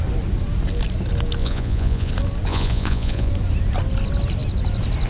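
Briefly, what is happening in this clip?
Light clicks and knocks of a caught largemouth bass being handled and unhooked over the side of a boat, over a steady low rumble.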